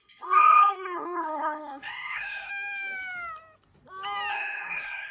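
A cat meowing in three long, drawn-out calls, each sagging in pitch at its end.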